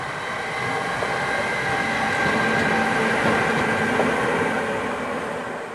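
Siemens Vectron electric locomotive running light past, with no wagons behind it: a steady rushing of wheels on rail under several high steady whining tones from its traction equipment. It swells as the locomotive goes by and fades from about four and a half seconds in.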